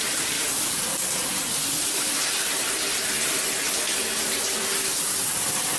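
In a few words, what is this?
shower water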